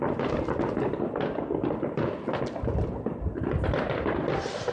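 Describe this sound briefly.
Fireworks going off all at once, a dense, unbroken crackle of overlapping bangs and pops.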